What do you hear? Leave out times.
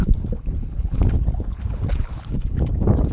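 Wind buffeting the microphone in a steady low rumble, with water sloshing and splashing against the bamboo poles of a raft as it moves through the sea.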